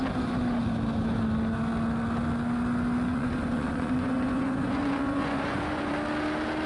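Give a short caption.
Racing sidecar engine heard onboard at speed, its note climbing under acceleration and sinking as it slows into corners.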